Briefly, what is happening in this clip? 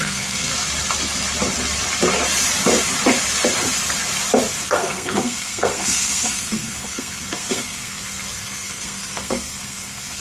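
Hot oil sizzling in an aluminium wok as ground chilli paste for sambal is fried and stirred with a metal slotted spatula.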